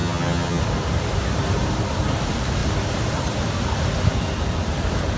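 Heavy surf breaking and washing over a rocky shore: a steady rushing noise, strongest in the low end.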